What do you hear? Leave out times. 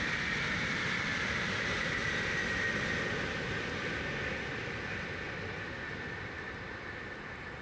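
Shinkansen bullet train passing at speed.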